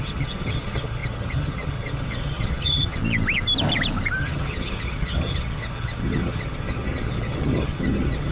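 Prairie field sound: a steady, repeating high chirp throughout, a loud burst of gliding bird calls about two and a half to three and a half seconds in, and several low bison grunts through the second half.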